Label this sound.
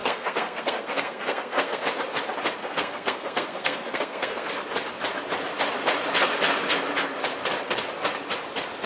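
train wheel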